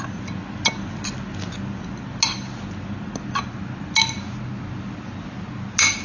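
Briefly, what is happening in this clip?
Glass bowl clinking against a stainless-steel mixer jar as grated coconut is tipped and scraped in.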